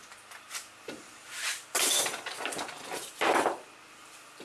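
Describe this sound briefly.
Clicks, knocks and clatter of a Black and Decker electric fillet knife being handled as its blades are fitted into the handle.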